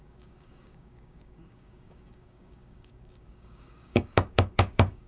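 Five sharp knocks in quick succession, about five a second, a little past three and a half seconds in: something tapped against the tabletop while trading cards are handled. Before them there are only faint handling clicks over a low steady hum.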